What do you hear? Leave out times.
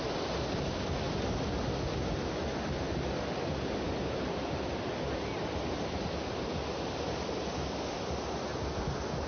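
Surf from small waves breaking and washing up a sandy beach.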